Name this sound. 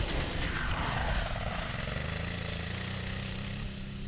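motorcycle engine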